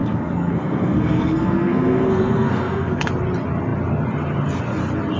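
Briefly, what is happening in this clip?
Transjakarta bus running through city traffic: a steady rumble of engine and road noise.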